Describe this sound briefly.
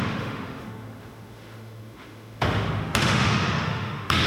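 Basketball bouncing on a hardwood gym floor during a shooting session.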